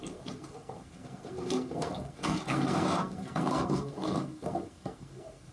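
Irregular light rattling, rustling and clicking of plastic as a bottle and a plastic container are handled, busiest in the middle.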